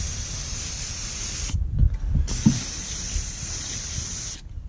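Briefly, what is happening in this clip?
Aerosol can of engine degreaser spraying onto an engine: a loud, steady hiss in four long bursts.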